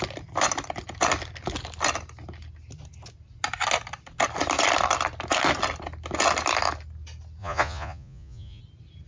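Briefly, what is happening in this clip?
Clicking and clattering of a toy Dubble Bubble gumball machine as a quarter is put in, the crank is turned and gumballs drop out. The clicks come scattered.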